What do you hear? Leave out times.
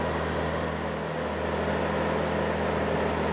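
Rock saw on a Huddig 1260 backhoe loader, its diesel engine running steadily with the toothed saw wheel spinning.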